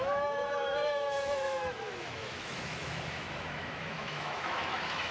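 A voice holding one long high 'ooh' for about two seconds, rising at the start and sagging at the end, over the steady rushing noise of a dark-ride boat on water.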